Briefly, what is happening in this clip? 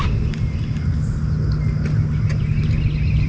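Outdoor ambience: a steady low hum with faint, scattered short chirps and clicks, birds calling.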